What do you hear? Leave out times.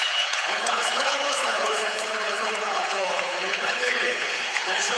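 Crowd noise in an indoor futsal hall.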